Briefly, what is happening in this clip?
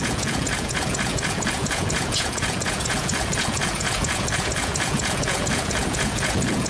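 Sendling single-cylinder stationary engine running steadily with an even, rapid mechanical beat.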